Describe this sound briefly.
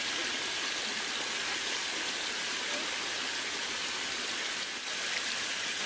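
Water gushing and splashing steadily from inlet pipes into shallow fish-rearing tanks.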